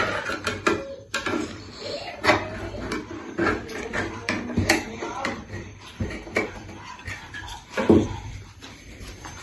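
A tin can being opened with a kitchen knife: a run of irregular metal knocks, clicks and scrapes as the blade is struck into and pried around the lid. A brief pitched cry-like sound comes about seven and a half seconds in.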